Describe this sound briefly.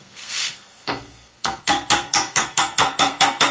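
Hammer tapping a glued wooden wedge home in a Windsor chair joint.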